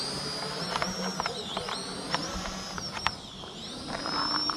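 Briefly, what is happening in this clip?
Quadcopter drone's propellers whining in flight, the pitch of the whine rising and dipping several times as the throttle changes.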